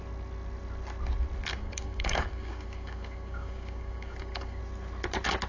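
Trading cards and a foil card-pack wrapper being handled and opened: scattered crackles and sharp clicks, with a quick run of clicks a little past five seconds in, over a faint steady hum.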